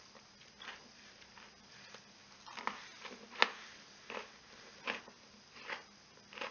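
Thin, crisp waffles being snapped and broken apart by hand: a run of short, dry cracking snaps, about one a second, the sharpest about halfway through.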